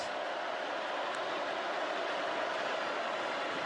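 Large stadium crowd making a steady wash of crowd noise, with no single voice standing out.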